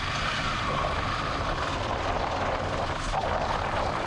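Motorcycle running at a steady pace while riding, its engine drone mixed with wind and road rush on the microphone.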